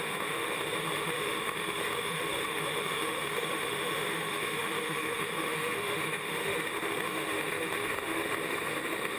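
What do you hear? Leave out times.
Parallax ELEV-8 quadcopter's electric motors and propellers running steadily, heard from a camera mounted on the craft itself as it climbs, a loud whir with several steady whining tones.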